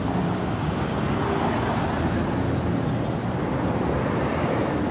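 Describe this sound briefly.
City street traffic: cars and buses passing one after another in swells, their engines' notes falling as vehicles go by. A short horn toot sounds among them.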